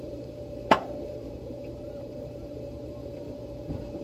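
A steady machine hum with a low drone and a higher tone under it, one sharp click about a second in, and a soft knock near the end as a glass of beer is set back down on a wooden table.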